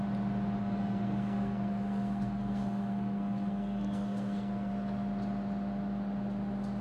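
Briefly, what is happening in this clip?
Steady low mechanical hum of room background, even in level, with a few faint light clicks.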